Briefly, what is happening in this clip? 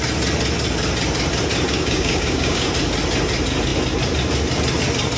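Box-body Chevy Caprice engine idling loud and steady, with an exhaust leak that the owner puts down to a bad donut gasket.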